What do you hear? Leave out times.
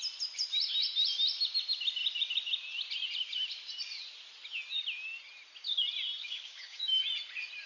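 Woodland ambience: many birds chirping and trilling at once, a dense continuous chorus of short high calls and rapid trills.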